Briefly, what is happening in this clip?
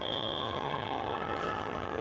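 Voices calling out in a large sports hall.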